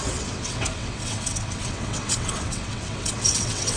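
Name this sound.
jump rings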